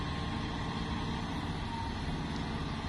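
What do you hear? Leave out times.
Diesel engines of heavy logging trucks loaded with logs, running as they drive along a muddy track with a steady low rumble.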